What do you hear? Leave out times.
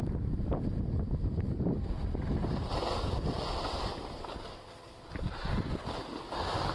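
Wind buffeting the microphone while sliding fast down a groomed ski slope.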